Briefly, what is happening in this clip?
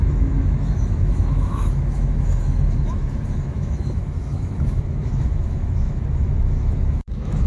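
Steady road and engine noise inside a moving car's cabin, a low even rumble.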